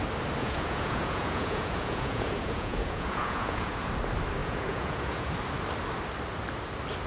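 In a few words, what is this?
street ambience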